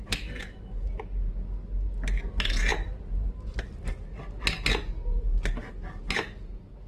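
Scattered light clicks and taps of a knife and fingers on a ceramic plate as an omelette is cut into strips and pushed into a row.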